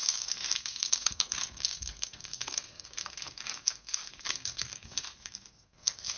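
Foil Pokémon booster-pack wrappers crinkling as packs and trading cards are handled, a dense run of crackles that stops briefly just before the end.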